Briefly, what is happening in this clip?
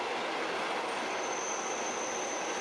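A train hauled by an electric freight locomotive passing close by at speed: a loud, steady rush and rumble of the wagons' wheels on the rails.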